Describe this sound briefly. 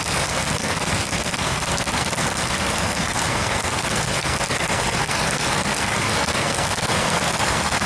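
Steady rain falling on wet grass and puddled ground, with no thunder: an even hiss scattered with many sharp close drop ticks.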